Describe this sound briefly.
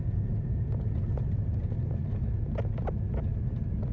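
Steady low rumble inside an airliner cabin as the jet taxis after landing, from the engines and the wheels on the taxiway, with scattered knocks and rattles.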